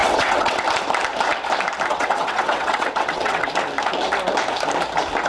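Audience applauding, many hands clapping together, thinning out near the end.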